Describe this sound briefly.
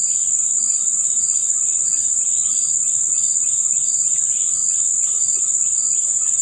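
Steady insect chorus.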